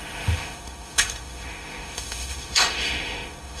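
Small plastic handling noises as a GoPro Hero Session camera is pushed into its plastic frame mount: soft rubbing, a light click a little after a second in, and a sharper, louder click about three-quarters of the way through.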